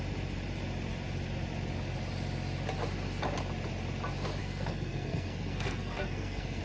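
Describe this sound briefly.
Kioti DK4510 tractor's diesel engine running steadily at an even speed, with a few sharp knocks of metal work.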